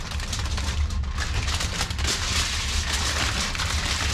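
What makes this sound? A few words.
aluminium foil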